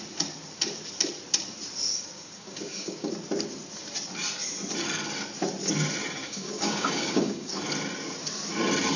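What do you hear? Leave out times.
Puppy searching along a row of wooden scent boxes: scattered light taps and knocks. Quiet voices murmur now and then.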